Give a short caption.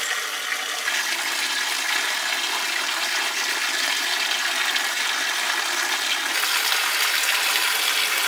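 Stream of water pouring steadily into a bamboo basket of small fish and splashing over them as hands rub the fish clean.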